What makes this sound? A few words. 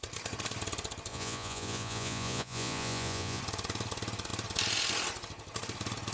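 motorcycle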